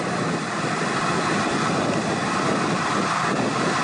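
Vehicle engine running in the distance: a steady noise that slowly grows a little louder.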